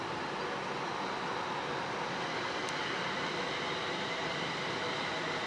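London Midland Class 350 electric multiple unit moving off along a far platform: a steady rumble of the train running.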